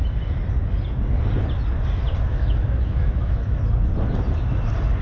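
Outdoor city ambience: a steady low rumble with a few faint high chirps.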